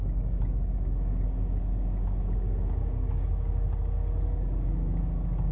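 Semi truck's diesel engine running steadily at low speed, a deep rumble heard from inside the cab.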